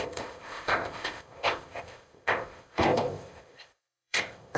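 A string of short metallic knocks and clunks as a steel mounting plate is worked loose from a truck's sheet-metal firewall, then a louder rattling clatter about a second long near the end.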